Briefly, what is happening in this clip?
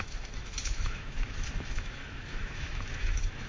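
Mountain bike rolling fast over a dirt singletrack.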